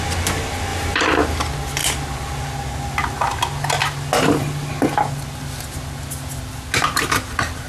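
Plastic and metal parts of a vintage Polaroid Wink-Light flash attachment clicking and knocking as it is put back together by hand. The clicks come in scattered clusters, the sharpest about half a second in and a small burst near the end.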